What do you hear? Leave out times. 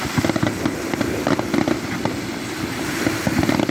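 Fireworks display: a rapid, continuous series of aerial shell bursts and crackling, over a steady low rumble.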